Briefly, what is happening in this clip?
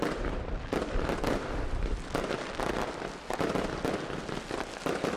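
Fireworks going off in a dense, continuous barrage: many overlapping bangs of bursting aerial shells with crackling stars, without a break.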